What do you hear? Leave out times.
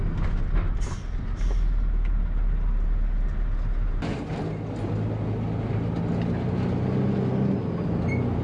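Peterbilt 379 semi truck's diesel engine running steadily.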